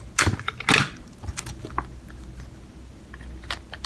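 Sticky tape being torn and pressed onto a paper tube: two short tearing noises in the first second, the second louder, then small crinkles and taps of tape and paper being handled.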